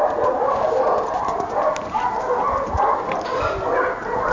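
Dog whining and yipping almost without a break, in a run of high overlapping cries. Near the end a quick, even run of high clicks begins.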